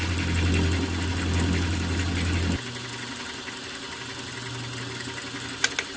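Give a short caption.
A small milling machine running, its 4-flute end mill cutting a slot through 1/8-inch steel plate in a single pass.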